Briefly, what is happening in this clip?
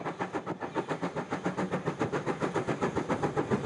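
GWR 2800-class 2-8-0 steam locomotive No. 2807 working a train of coaches.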